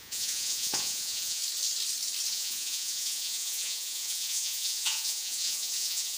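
Steady high hiss that starts abruptly about half a second in, with a few faint clicks.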